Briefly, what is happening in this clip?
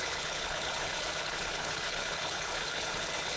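Seat Ateca's 1.5 EcoTSI four-cylinder turbo petrol engine idling steadily, heard with the bonnet open, with a thin steady high whine over the engine note.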